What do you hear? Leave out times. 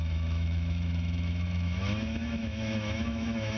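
Honda FL400 Pilot buggy's single-cylinder four-stroke engine, heard on board while driving over sand, revving up and down with the throttle. Short knocks and rattles from the chassis over bumps sound throughout.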